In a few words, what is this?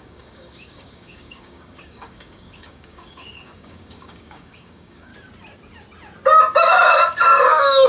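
rooster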